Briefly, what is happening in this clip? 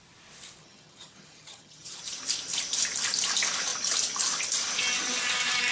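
A cartridge razor scrapes stubble in a few soft strokes.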